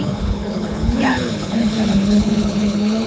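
DJI Phantom 4 Pro quadcopter hovering, its propellers giving a steady buzzing hum that grows a little louder in the second half.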